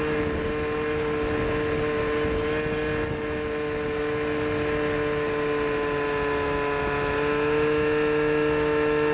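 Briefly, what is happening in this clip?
Bixler RC model plane's electric motor and pusher propeller running with a steady high hum.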